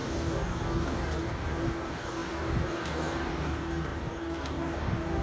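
Ferry's diesel engine running steadily: a low rumble with a constant hum above it.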